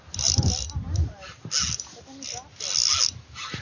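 Spinning reel being worked against a hooked fish pulling on the bent rod, its mechanism sounding in several short spells.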